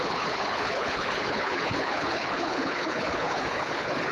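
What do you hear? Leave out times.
Fast-flowing, swollen stream water rushing steadily.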